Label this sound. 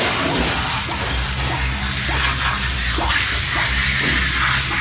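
water sprayer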